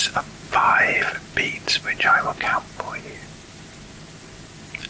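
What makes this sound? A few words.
whisper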